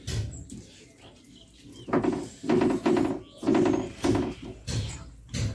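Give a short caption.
Close-up eating sounds: mouths chewing and smacking on rice and mashed vegetables, with fingers mixing rice on steel plates, in short irregular bursts.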